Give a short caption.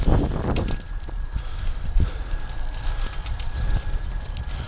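Bicycle ridden over a rough gravel cycle path: a steady low rumble of tyres on loose stones, broken by a few jolts and rattles as the bike hits bumps in the broken surface.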